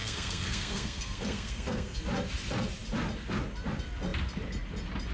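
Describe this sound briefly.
Steam locomotive hissing steam as it gets under way.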